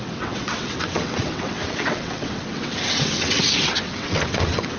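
A picture card sliding out of a wooden kamishibai stage, with rustling and scraping of card against wood and a few small knocks; the rustle is loudest about three seconds in.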